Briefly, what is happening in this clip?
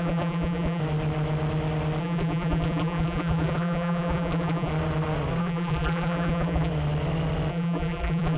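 Blade 350 QX quadcopter's four brushless motors and propellers whining steadily, loud and close.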